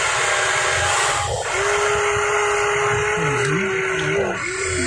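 Huina radio-controlled toy excavator's electric motors whining steadily as the boom and bucket move, the pitch dipping and rising a few times in the second half.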